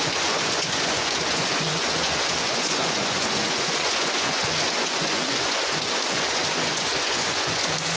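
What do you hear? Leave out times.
A steady, loud hiss that sounds like rain, with scattered voices from a crowd underneath.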